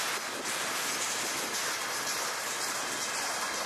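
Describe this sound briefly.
Railway tank wagons of a freight train rolling past at close range: steady loud noise of steel wheels running on the rails.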